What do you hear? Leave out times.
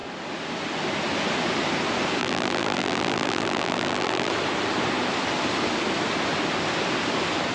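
Small creek waterfall pouring over rock ledges into a pool: a steady rush of falling water.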